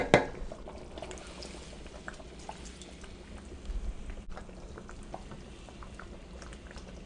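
Thick peanut soup simmering in a metal pot, with scattered small bubbling pops, after a few sharp clicks in the first half-second.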